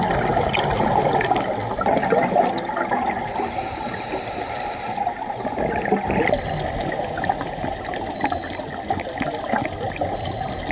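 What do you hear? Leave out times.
Underwater sound picked up by a diver's camera: a steady bubbling, rushing wash of water.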